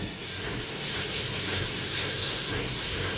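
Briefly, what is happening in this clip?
Milking machine running on a cow: a steady hiss of air and milk through the stainless-steel claw and hoses over a low, even machine hum.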